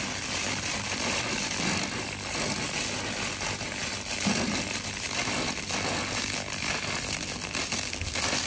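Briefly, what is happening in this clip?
3000 W handheld laser cleaning head firing on a painted metal workpiece, stripping the paint off.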